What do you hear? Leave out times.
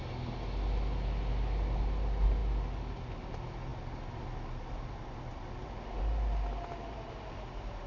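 Car interior road noise and low engine rumble while driving, as picked up by a dashcam microphone.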